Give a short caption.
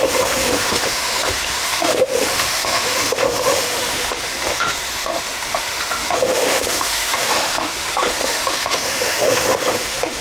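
Goat-head meat frying in hot oil with ginger-garlic paste in a metal pot, sizzling steadily while a metal spatula stirs it, scraping and knocking against the pot again and again.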